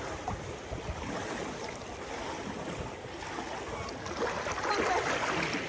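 Steady outdoor swimming-pool ambience: a noisy wash of water and wind. Faint distant voices come in from about four seconds in.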